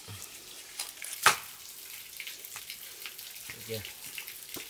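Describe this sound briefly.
A knife and food being worked on a woven bamboo tray.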